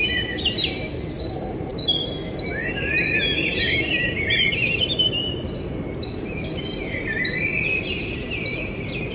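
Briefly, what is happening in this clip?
A dense chorus of many small birds chirping and singing at once, their calls overlapping without pause, over a steady low background noise.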